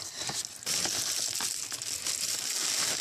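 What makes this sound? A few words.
bubble wrap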